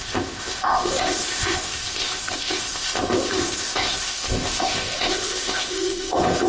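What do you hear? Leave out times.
Vegetable stir-fry sizzling in a metal wok while a metal spatula scrapes and clanks against the pan in irregular clusters of sharp clinks.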